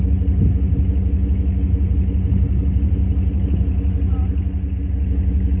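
A vehicle's engine idling steadily: a low, even rumble that does not change.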